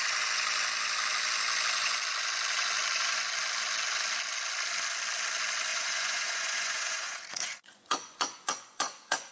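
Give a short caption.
Dodge Ram 1500 pickup's engine running under way while towing a loaded utility trailer, with scattered clanks and rattles. It cuts off suddenly to a steady, even noise of a cordless drill boring into the soil.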